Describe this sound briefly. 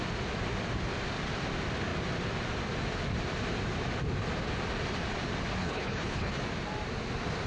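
Steady rush of a large waterfall, with wind buffeting the microphone in irregular low gusts.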